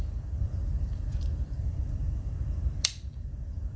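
A low steady rumble with a single sharp metallic click about three seconds in: a back-layer tool of a Victorinox Cyber Tool 41 Swiss Army knife snapping shut against its backspring.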